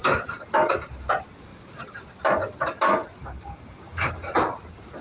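Irregular clicks, knocks and short rattles of hand tools at work on metal fittings and wooden crate boards, about a dozen strokes at uneven spacing.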